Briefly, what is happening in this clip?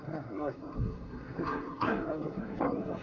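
People talking.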